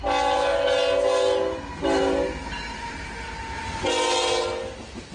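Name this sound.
freight train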